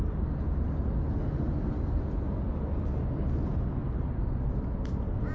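Steady low rumble of background noise, with a crow starting to caw about five and a half seconds in.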